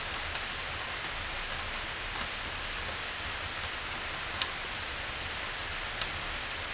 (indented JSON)
{
  "title": "Berlin Bürknerstr., backyard window - rain in backyard",
  "date": "2019-08-18 18:18:00",
  "description": "rain drops on leaves and trash bins. a memory soon? The dense vegetation in this yard will dissapear soon, replaced by terrakotta tiles. Trash cans will remain.\n(Sony PCM D50, Primo EM172)",
  "latitude": "52.49",
  "longitude": "13.42",
  "altitude": "45",
  "timezone": "Europe/Berlin"
}